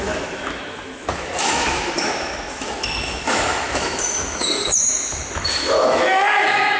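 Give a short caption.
Badminton play in a large sports hall.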